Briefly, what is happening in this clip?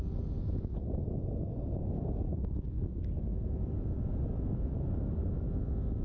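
Steady wind rumble on a hood-mounted camera's microphone while a car drives at a steady pace. Under it, the engine of a BMW E46 with a swapped S54 straight-six runs evenly, without hard revving.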